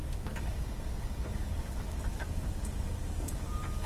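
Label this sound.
wrench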